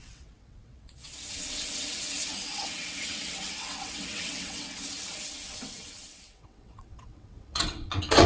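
Tap water running steadily for about five seconds and then stopping. Near the end comes a loud clatter as the parts of a Bialetti moka pot are set into a dishwasher rack, with a brief metallic ring.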